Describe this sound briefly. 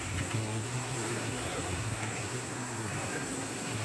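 Air rowing machine's fan flywheel whirring, swelling and easing with each rowing stroke.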